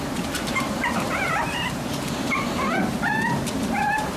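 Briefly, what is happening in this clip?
Five-week-old Bolonka Zwetna puppies squeaking and whimpering, short high-pitched calls with bending pitch, as an adult dog tussles with them. The calls come in three spells.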